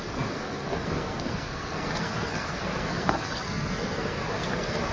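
Water sloshing and lapping against the side of a small boat around a small tarpon held in the water, over a steady rush of wind on the microphone.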